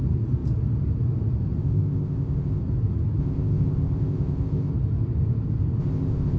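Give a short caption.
Steady low rumble of cabin noise inside an Airbus A350-900 airliner on approach: airflow over the fuselage and its Rolls-Royce Trent XWB engines, unchanging throughout.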